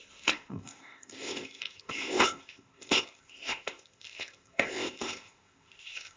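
Spatula stirring diced potatoes and tomatoes in a metal pan: irregular wet scraping strokes with a few sharp knocks against the pan.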